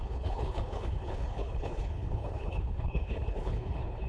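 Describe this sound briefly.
Loco-hauled passenger train running along a branch line, heard from an open coach window: a steady rumble of wheels on rail with continual clickety-clack from the track. The train is hauled by a ČKD class 749/751 diesel locomotive.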